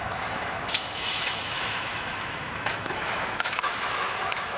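Ball hockey play: a string of about eight sharp knocks and cracks at irregular intervals, from sticks and the ball striking, over steady background noise.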